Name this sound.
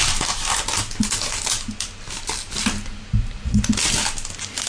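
card pack wrapper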